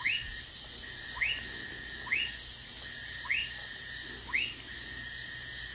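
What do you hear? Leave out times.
Frog calls.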